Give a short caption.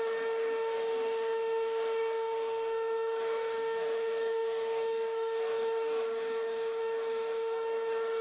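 Router motor in a router table running freely at a steady high speed, a constant whine.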